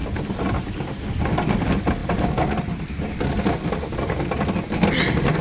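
Hard skateboard wheels rolling over pavement: a steady rumble full of small, irregular clacks.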